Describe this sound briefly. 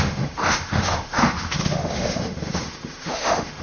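Bulldog chewing and wrestling with a soft toy: quick, irregular bursts of noisy breathing and mouth sounds, with knocks and rustles of bedding.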